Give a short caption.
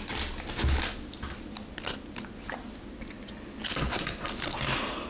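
Plastic wrapper of a gummy hamburger candy crinkling and tearing in repeated bursts as it is handled and opened, with a few sharp knocks in between.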